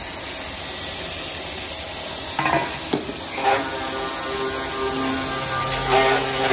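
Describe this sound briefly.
High-speed CNC metal circular saw machine running and sawing a steel bar: a steady hiss over a low electrical hum.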